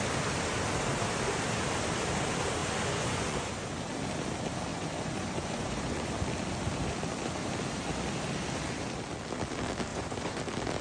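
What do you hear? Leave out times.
Muddy floodwater rushing and cascading over a washed-out road edge, a steady, dense rush of water.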